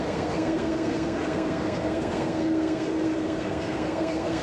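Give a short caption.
Enclosed autorack freight cars rolling steadily past.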